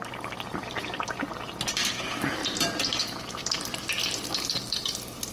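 Egg roll deep-frying in hot oil in a cast-iron pot, sizzling and crackling with many small pops, heavier from about one and a half seconds in, as it is turned and scooped with a metal spatula and a wire skimmer.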